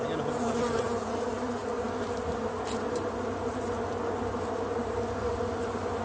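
Wasps buzzing around their hanging paper nest: a steady, dense drone that wavers slightly in pitch.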